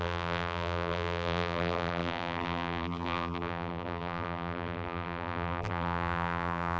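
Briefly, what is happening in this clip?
Boeing 747-400 jet airliner on final approach, its four engines giving a steady rumble with a high fan whine that swells as the aircraft passes close by. The whine drops in pitch as it moves away toward the runway.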